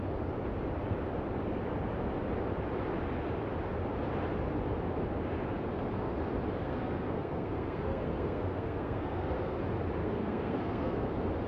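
Ocean surf: a steady rush of breaking waves and churning whitewash.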